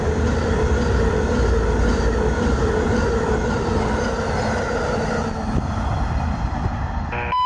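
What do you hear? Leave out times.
Amtrak Acela high-speed trainset sounding its horn.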